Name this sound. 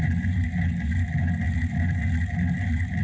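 ring filer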